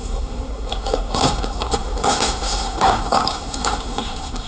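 Cardboard box being cut open with a folding knife and its lid lifted: a run of irregular sharp clicks, scrapes and rustles of cardboard, the loudest about two and three seconds in.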